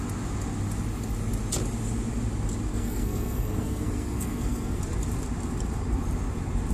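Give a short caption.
Car driving, heard from inside the cabin: engine and road noise.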